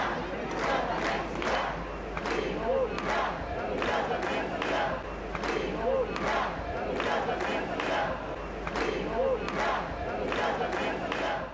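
Large crowd chanting and shouting in unison, with a regular beat about twice a second.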